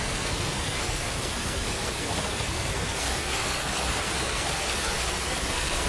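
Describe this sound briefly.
Heavy rain falling: a steady, even hiss with a low rumble underneath.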